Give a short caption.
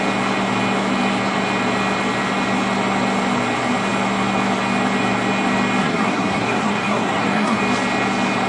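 Pentium Pro desktop PC running through its boot: cooling fans and SCSI hard drive making a steady whir with a low hum.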